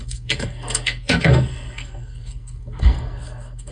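A few light clicks and knocks of scissors and paper being handled on a wooden tabletop, with a louder knock about one and a half seconds in and a softer one about three seconds in as the scissors are set down on the table.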